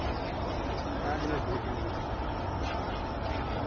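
Steady low outdoor noise with faint, distant voices.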